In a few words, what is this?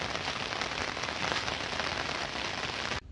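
rain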